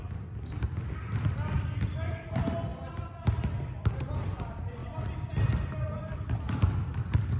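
Basketballs bouncing over and over on a hardwood gym floor during dribbling and shooting drills, with players' voices in the background.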